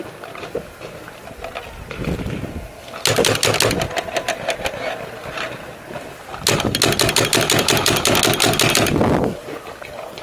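Paintball marker firing two rapid bursts of shots, a short one about three and a half seconds in and a longer one of about two and a half seconds from about six and a half seconds in, at roughly ten shots a second.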